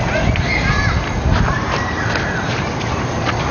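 Toddler's footsteps crunching and clicking on wood-chip playground mulch, with several short high-pitched rising-and-falling chirps over a low rumble of wind on the microphone.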